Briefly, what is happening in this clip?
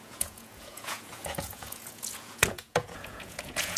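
Kitchen knife filleting a Japanese stargazer on a wooden cutting board: quick, irregular clicks and scrapes as the blade cuts through flesh and skin and taps the board.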